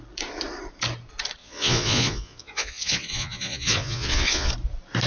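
Self-adhesive decorative film being trimmed with a craft knife at the edge and the cut-off strip peeled away: irregular scraping and crinkling with a few small clicks.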